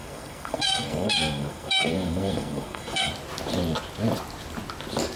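Squeaky vinyl elephant dog toy squeaking as a Border Collie bites down on it: four sharp, high squeaks close together, then fainter squeaks and chewing.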